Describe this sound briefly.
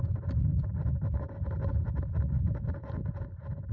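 Heavy rumble of wind and movement on the body-worn camera's microphone while running with a rifle, stopping and starting a few times. Sharp gunshot cracks ring out a dozen or so times across the stretch.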